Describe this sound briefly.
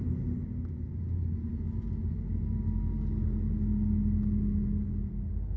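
Running noise of a moving vehicle: a steady low rumble with faint whining tones that slowly rise and fall in pitch.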